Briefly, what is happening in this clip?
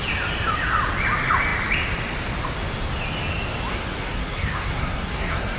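Early-morning forest bird chorus: several birds calling over one another with short chirps and quick falling notes.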